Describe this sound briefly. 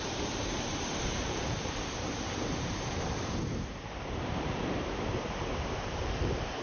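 Waterfall and the rocky stream below it, rushing water making a loud, even wash of noise that holds steady.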